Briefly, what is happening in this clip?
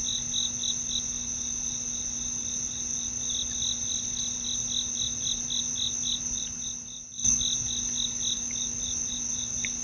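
Crickets and other insects calling together.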